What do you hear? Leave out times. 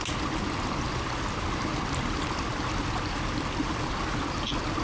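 Steady rushing of a nearby creek.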